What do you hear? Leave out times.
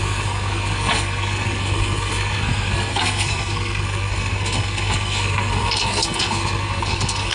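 Diesel engines of a JCB 3DX backhoe loader and a Mahindra 475 DI tractor running with a steady low drone. Scattered knocks and clatter come from the backhoe bucket digging and dumping earth into the tractor's trolley.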